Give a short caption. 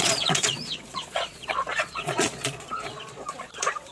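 Domestic chickens clucking.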